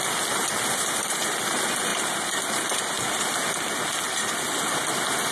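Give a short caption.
Hail falling hard.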